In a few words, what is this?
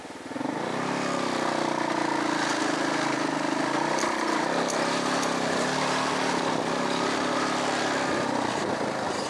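motorcycle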